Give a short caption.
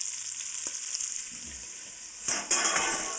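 Diced carrot, onion and celery frying in hot bacon fat in a stainless steel pot: a steady sizzle.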